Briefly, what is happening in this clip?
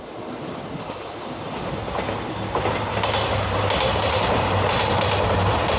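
JR Shikoku 2700 series diesel express train passing close by.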